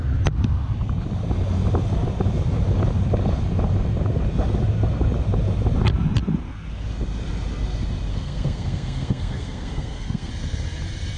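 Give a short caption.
Safari jeep driving along a road, its engine and wind making a steady rumble on the vehicle-mounted camera.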